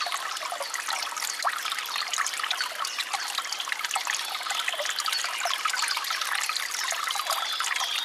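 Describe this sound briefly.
Clear water trickling and babbling in a small spring-fed brook: a steady stream of fine splashes and drips.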